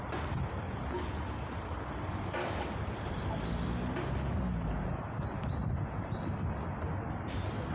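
Outdoor park ambience: a few short bird chirps over a low rumble on the microphone, with soft footsteps on the concrete path and a single sharp click.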